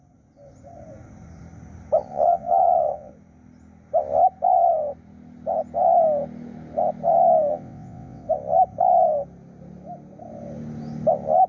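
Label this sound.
dove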